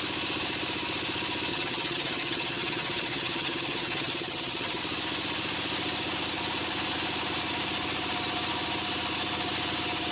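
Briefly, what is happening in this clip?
Horizontal band sawmill running steadily with a constant machine hum while its band blade saws a log into boards.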